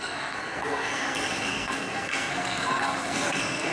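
Badminton drill: rackets hitting shuttlecocks and footfalls on the court, a sharp hit every second or so, over background voices of other players.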